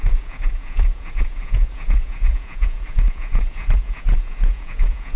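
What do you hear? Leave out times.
Running footsteps on a dirt trail.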